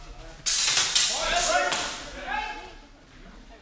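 Swords clashing and landing hits in a fencing exchange: a quick run of several loud strikes from under a second in to about two seconds, with shouts over them.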